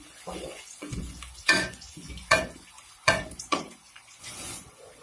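Sliced onions sizzling in hot oil in an aluminium pot as they brown, stirred with a wooden spoon. Four sharp knocks of the spoon against the pot come between one and a half and three and a half seconds in, each with a short metallic ring.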